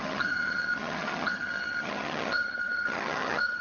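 Backup alarm of a CAT wheel loader beeping about once a second, each high beep lasting about half a second, four beeps in all, over steady engine and rushing floodwater noise.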